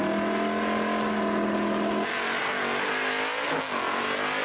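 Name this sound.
drag car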